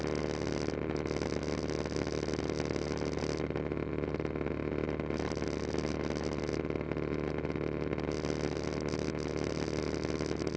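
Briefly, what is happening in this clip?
Cessna 182RG's six-cylinder piston engine and propeller running steadily in flight, heard from inside the cabin as a constant low drone.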